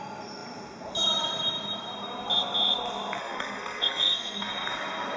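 A high-pitched steady tone sounds for about four seconds, starting about half a second in and swelling louder twice, over steady background chatter in a large hall.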